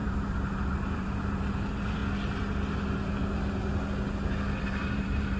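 Gusty thunderstorm outflow wind rushing past and buffeting the microphone with a deep, uneven rumble. A steady low hum from the car runs underneath.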